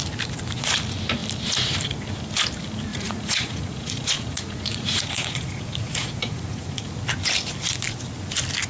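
Glitter putty being squeezed and kneaded by hand, giving off soft, irregular sticky clicks and pops, about one or two a second.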